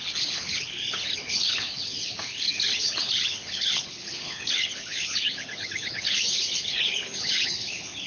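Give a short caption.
Caged budgerigars chirping and chattering, many short high calls overlapping.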